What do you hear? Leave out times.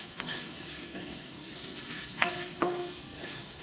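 A wooden spatula stirs and scrapes green chillies around a metal kadhai, over a light sizzle of frying.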